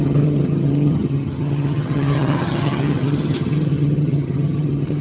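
An engine idling steadily throughout, with small clicks and clatter as plastic body panels and packing paper are handled.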